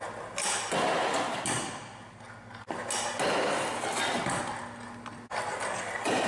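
Stunt scooter doing boardslides on a low metal rail: several sharp clacks and bangs as the deck hops onto the rail and the wheels land back on the concrete, with the scrape of the deck sliding along the rail and wheels rolling between them.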